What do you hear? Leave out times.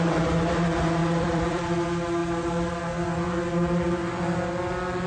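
Meituan multirotor delivery drone taking off: after a faint whine.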